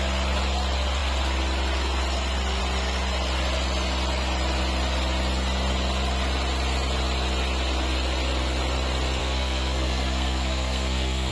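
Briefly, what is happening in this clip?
Diesel tractor engines running hard together, a loud, steady deep drone with no change in pitch.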